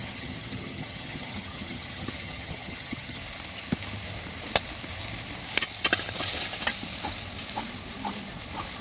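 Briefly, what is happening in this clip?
Meat frying and sizzling in an aluminium pot on a wood-fired stove while a metal spoon stirs it.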